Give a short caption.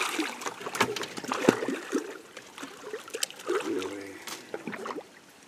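Blue catfish thrashing and splashing at the water's surface beside a small boat as it is landed.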